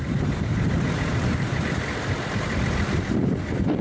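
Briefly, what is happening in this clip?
Gusty wind buffeting the microphone, mixed with a fast river's rushing water and the engine of a Lada Niva as the car wades out into the current.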